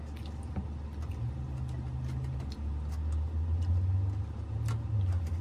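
Scattered light clicks and taps of cutlery and dishes at a dinner table while food is eaten, over a low steady hum.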